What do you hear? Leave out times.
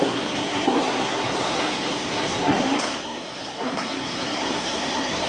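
Steel sheet cut-to-length line running: steady machine noise from the line.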